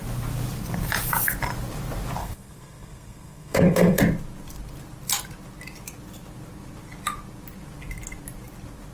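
A raw egg cracked against a bowl: a quick cluster of sharp knocks about four seconds in, then a few faint clicks as the shell is pulled apart.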